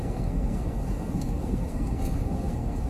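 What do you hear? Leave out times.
Steady road noise inside a van's cabin while driving on a bumpy, sand-covered road.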